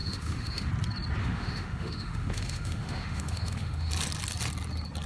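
A cricket chirps steadily, about twice a second. A thin plastic bag crinkles a few times in the second half as it is handled.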